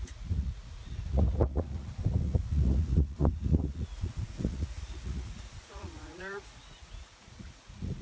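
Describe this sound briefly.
Wind gusting against the microphone.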